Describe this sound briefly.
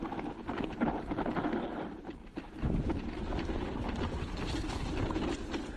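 Electric mountain bike ridden over a rough trail: tyres crunching and knocking over stones and roots, the frame and parts rattling, with a constant low rumble.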